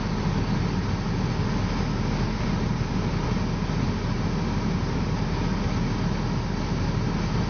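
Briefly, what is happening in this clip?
Light aircraft's piston engine and propeller running steadily in flight, heard from inside the cockpit as a loud, unbroken drone mixed with airflow noise.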